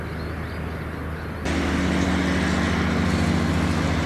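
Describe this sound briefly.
Jet airliner engines at takeoff power.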